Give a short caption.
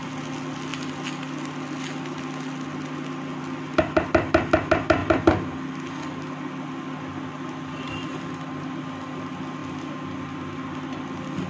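A spatula tapped against the rim of a frying pan while jeera rice is being mixed.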